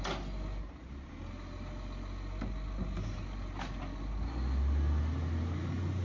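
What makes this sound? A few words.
garbage truck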